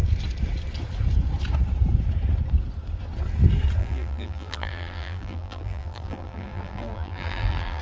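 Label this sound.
gate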